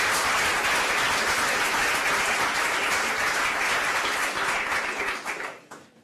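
Audience applauding, the clapping dying away after about five and a half seconds.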